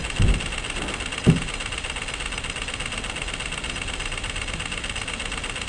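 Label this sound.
camera handling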